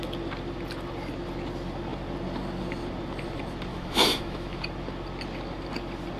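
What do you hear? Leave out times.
Wooden chopsticks clicking and scraping against a ceramic rice bowl while eating, a few separate sharp clicks over a steady low room hum, with chewing in between.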